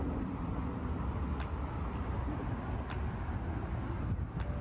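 Diesel engine of a John Deere 50G compact excavator running steadily, with scattered light metallic clicks over it.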